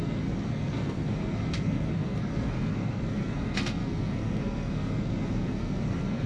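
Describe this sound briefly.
Steady engine and airflow noise inside the passenger cabin of an Airbus A330 airliner.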